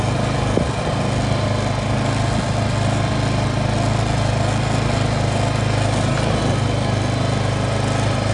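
ATV engine running steadily, a constant low hum, with one brief click about half a second in.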